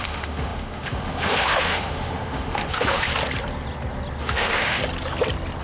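Hooked black bass thrashing at the water's surface close to the bank, with three bursts of splashing about a second and a half apart.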